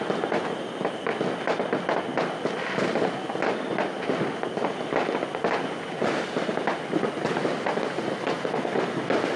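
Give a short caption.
Fireworks and firecrackers going off nonstop at many distances.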